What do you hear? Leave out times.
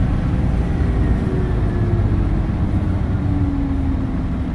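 Hino Blue Ribbon City Hybrid bus, a diesel-electric hybrid, heard from inside while under way.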